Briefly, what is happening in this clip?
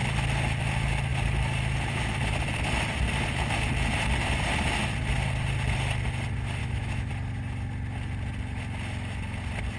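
Motorcycle engine running steadily at road speed, mixed with wind and road noise on the rider's camera.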